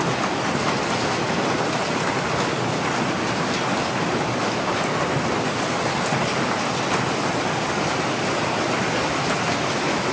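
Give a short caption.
Hailstorm with heavy rain: hailstones and rain pelting hard pavement, a loud steady hiss dotted with many sharp clicks of individual stones striking.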